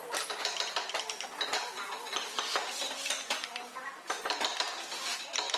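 Small metal hammer tapping a thin steel carving chisel into a wooden figure: a quick, uneven run of light metallic taps.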